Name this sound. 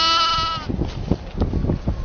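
sheep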